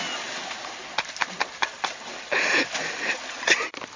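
A person belly-flopping into a shallow muddy puddle: a big splash that dies away over about a second, followed by scattered sloshing and splashing as he moves in the water.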